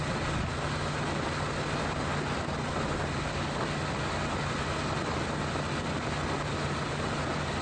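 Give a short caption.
Honda CTX700N's parallel-twin engine running at a steady highway cruise of about 65 mph, a constant low drone under steady wind rush and road noise.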